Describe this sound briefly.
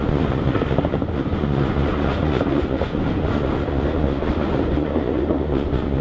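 Bulleid Light Pacific steam locomotive working hard with a passenger train, its exhaust chuffing loudly.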